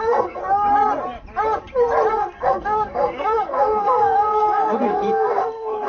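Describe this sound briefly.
A pack of hounds baying and howling up a tree at a treed mountain lion, many voices overlapping in one loud, unbroken chorus.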